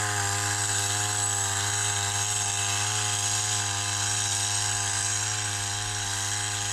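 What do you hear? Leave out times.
Petrol-engine backpack power sprayer running steadily at a fairly constant pitch, with a slight waver, as it blows a mist of pesticide over a soybean crop. It slowly gets quieter as the operator walks away through the field.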